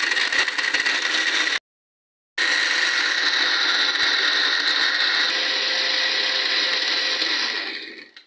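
Electric blender running, blending bananas, dates and milk into a milkshake. It stops abruptly about one and a half seconds in, starts again a moment later, and winds down about seven and a half seconds in as it is switched off.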